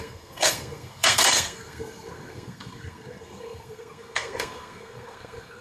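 Kitchen clatter while a pot is being seasoned: a few sharp knocks of utensils or containers being handled and set down. One comes about a second in, a louder cluster follows just after, and two more come near the end, over a low steady hum.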